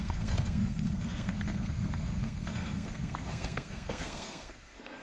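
Wind rumbling on the microphone while a Yeti mountain bike is ridden fast over a rough, wet trail, with scattered clicks and knocks from the tyres, chain and frame over roots and rocks. The rumble and rattling fade from about four seconds in as the bike slows.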